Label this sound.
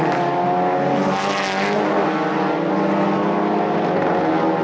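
race car engine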